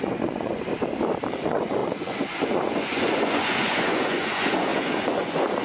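Jet engines of a four-engined Boeing 747 freighter running loud as the jumbo rolls along the runway. It is a steady rushing noise that swells about two and a half seconds in as the aircraft draws level.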